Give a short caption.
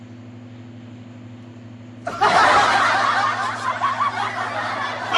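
A toy poodle growling and snarling, angered at being disturbed at its food.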